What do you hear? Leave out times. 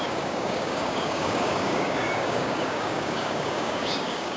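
Steady rushing noise of waves and wind, swelling slightly, with a few faint short bird calls.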